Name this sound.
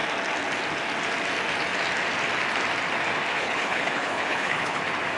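model train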